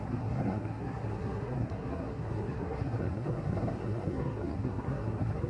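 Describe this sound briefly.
Yamaha Vixion R's 155 cc single-cylinder engine running steadily at cruising speed, with wind rushing over the microphone.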